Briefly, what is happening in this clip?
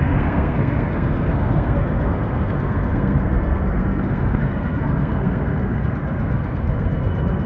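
Outdoor city traffic noise.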